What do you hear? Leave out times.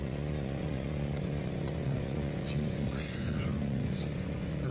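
Small engine of a portable generator running at a steady speed as a constant hum, with faint voices in the background.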